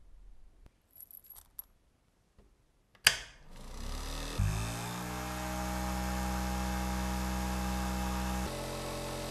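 A few small metal clinks, then a sharp switch click and the motor of a homemade tub tumbler spins up, its hum rising in pitch and settling into a steady whir under the hiss of the media swirling in the tub.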